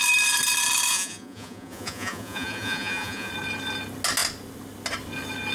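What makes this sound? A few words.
knife chopping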